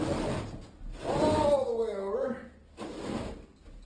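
Carpet being cut with a razor blade and pulled up from the floor: a rasping, tearing noise in the first second and again near the end. A man's drawn-out voice in the middle is the loudest sound.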